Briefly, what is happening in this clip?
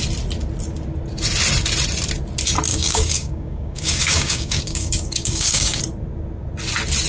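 Hard plastic keyboard parts being handled: irregular clicks and clinks with short rattling scrapes.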